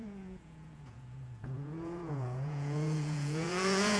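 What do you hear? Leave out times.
A Ford Fiesta rally car's engine at full throttle on gravel, revs climbing and falling back with each gear change, with the hiss of tyres on loose gravel.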